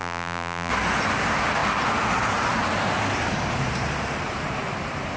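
Passing road traffic: a steady hiss of tyres and engines from cars on a multi-lane road, easing slightly near the end.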